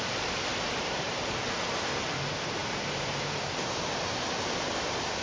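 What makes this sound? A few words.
rain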